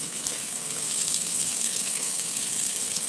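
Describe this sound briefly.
Water from a garden hose spraying onto a metal gas grill, splashing and running off the lid and control panel with a steady hiss.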